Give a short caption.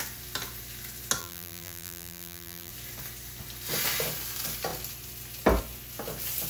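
Chicken sizzling as it fries in a pan on the stove, a steady frying hiss, with scattered sharp knocks and clicks of a utensil against the pan and dishes.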